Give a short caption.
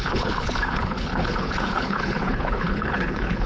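Mountain bike ridden at speed over wet, muddy dirt singletrack: a steady rush of tyres and wind on the microphone, with frequent clicks and rattles from the bike over bumps.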